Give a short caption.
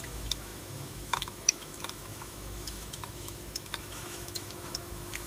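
Chameleon chewing its food: faint, irregular crunching clicks at very low level.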